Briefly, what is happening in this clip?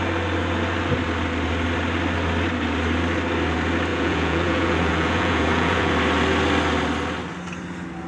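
John Deere 6210R tractor's six-cylinder turbo diesel (PowerTech PVX, 6.8 litres) running steadily under load while pulling a five-furrow reversible plough through soil.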